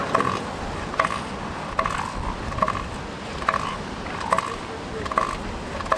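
Bull northern elephant seal giving its pulsed threat call: an even train of deep, clapping pulses, a little faster than one a second.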